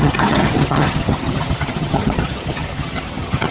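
Hooves clopping on hard ground: a quick run of knocks in the first second, then fewer and fainter ones.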